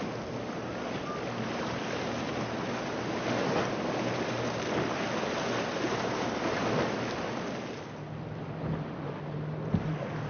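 Outboard motors running as a center-console boat crosses choppy water, with a steady wash of spray and wind. From about eight seconds in, a different boat's triple Mercury 300 outboards take over with a steadier low engine tone.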